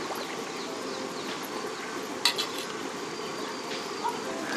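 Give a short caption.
Small birds chirping.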